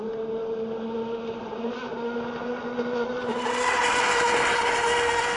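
Electric RC speedboat's 4S 3660 outboard motor running flat-out on the water: a steady high whine with spray hiss. It gets louder and brighter about three and a half seconds in.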